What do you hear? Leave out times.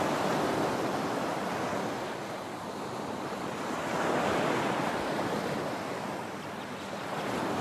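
Small ocean waves breaking and washing up the shore.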